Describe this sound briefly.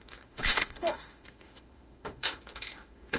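Clear plastic insert tray from a Pokémon card tin being handled and emptied: a string of separate plastic clicks and crackles.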